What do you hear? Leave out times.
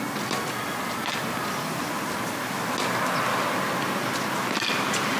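Tennis balls struck by rackets and bouncing on a hard court: a string of about eight sharp pops at uneven spacing, some with a brief ring of the strings.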